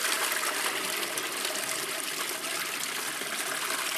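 Toilet flushing: a steady rush of water pouring into the bowl and swirling down the drain.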